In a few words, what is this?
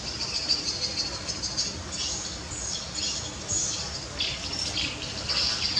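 wildlife chorus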